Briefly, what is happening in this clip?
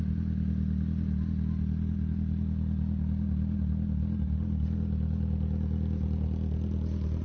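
Suzuki GSR 750's inline-four engine through an SC-Project full exhaust with the catalytic converter removed. It idles steadily.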